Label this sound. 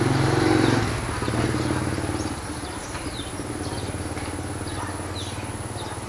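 vehicle engine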